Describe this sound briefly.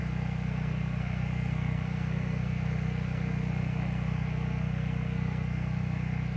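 An engine running at a steady speed: an even, low drone that does not change in pitch.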